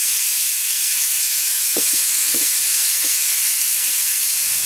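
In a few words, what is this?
pressure cooker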